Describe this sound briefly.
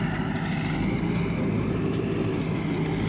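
Landini 4-070 tractor's diesel engine running steadily as it tows a working manure spreader.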